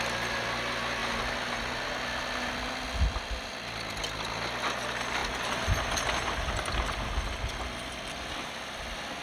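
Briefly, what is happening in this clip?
Diesel engine of a Komatsu D51PX bulldozer running steadily, its engine speed rising and falling several times as it works.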